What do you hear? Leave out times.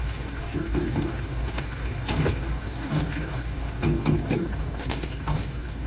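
Battered eggplant strips deep-frying in hot oil: steady sizzling and bubbling with many scattered crackles and pops.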